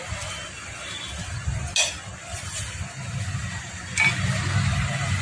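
A metal hand tool working on a Bajaj Pulsar 150's engine, with two sharp metallic clicks about one and a half and three and a half seconds in. A low steady hum gets louder after the second click.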